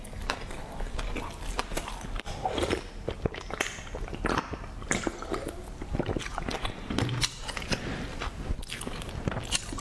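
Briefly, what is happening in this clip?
Close-miked chewing and biting: a person eating, with a steady run of irregular wet mouth clicks, smacks and soft crunches.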